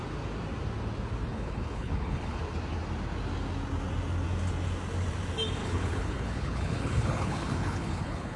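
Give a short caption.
Steady road traffic noise from cars and other motor vehicles passing close by on a multi-lane road.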